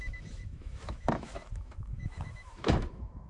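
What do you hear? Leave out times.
Nissan Titan pickup's door open, its door chime beeping in runs over knocks and clicks of handling in the cab.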